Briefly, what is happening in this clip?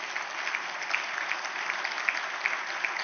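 Audience applauding.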